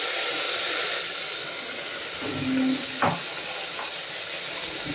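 Wet, soaked quinoa sizzling and hissing as it hits hot oil in a pressure cooker. The hiss is loudest in the first second, then eases to a steady sizzle, with a single sharp knock about three seconds in.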